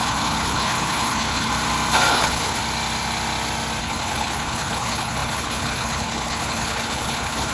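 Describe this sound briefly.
Generac gas pressure washer's engine running steadily under load, with the hiss of the spray from the wand.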